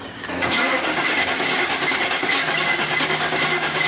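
Starter motor cranking the 1995 Range Rover Classic's fresh 4.6-litre V8 with the fuel pump fuse pulled, so the engine turns over without firing, in a steady rhythm of about four pulses a second. The cranking begins about half a second in. The engine is being spun on the starter to see whether it builds oil pressure after the oil-pressure light came on.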